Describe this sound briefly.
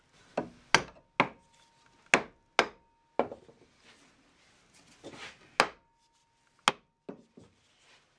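Round wooden mallet knocking on a wooden block set on a cast-iron gearbox housing, tapping the top half down so its bearings press into the bottom casting. It lands a quick run of about five blows.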